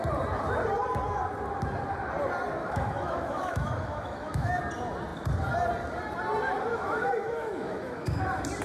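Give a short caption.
Basketball bouncing on a gym floor during a game, with players and spectators calling out throughout.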